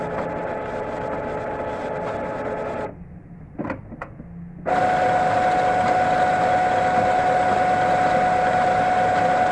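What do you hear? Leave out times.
Epson M2140 printer running its first-time initialization cycle: a steady motor whine with a fixed tone.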